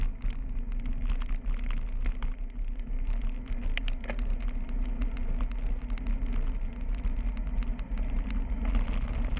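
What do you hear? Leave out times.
Steady low rumble of wind buffeting a handlebar-mounted camera's microphone and tyre noise from a bicycle rolling along a paved street, with scattered small clicks and rattles from bumps.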